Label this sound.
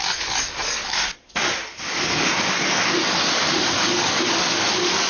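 spray bottle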